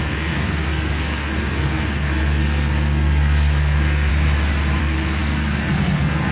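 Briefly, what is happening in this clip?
Steady, engine-like machinery noise with a strong low drone.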